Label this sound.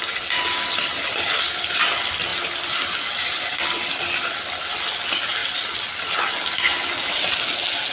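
frying food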